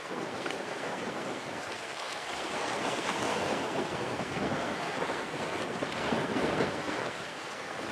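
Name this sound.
ocean waves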